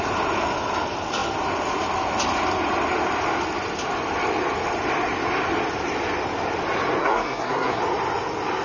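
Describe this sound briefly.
Jet airliner passing low overhead.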